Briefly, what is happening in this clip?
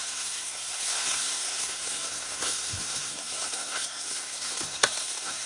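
Food sizzling in a metal frying pan over a fire that is too hot, with a fork stirring it and clicking and scraping against the pan again and again.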